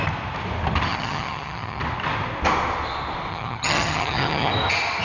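Basketball being bounced on a gym floor, a run of irregular thuds, with short high squeaks over the din of play.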